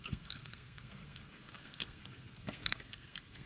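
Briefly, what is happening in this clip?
Scattered small clicks and taps of fishing pliers working a hook out of a bass's mouth.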